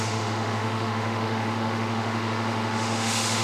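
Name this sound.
diesel locomotive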